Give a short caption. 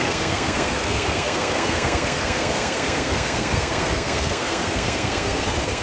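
A tall waterfall crashing down rock ledges: a loud, even rush of falling water.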